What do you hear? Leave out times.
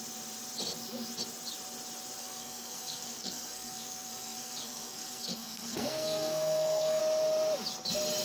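3D printer with a PAX 5-axis printhead.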